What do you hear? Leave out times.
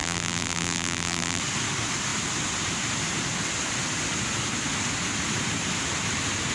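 Muddy floodwater of a river swollen by a flash flood, rushing and crashing over boulders and small falls in a steady, loud rush of white noise.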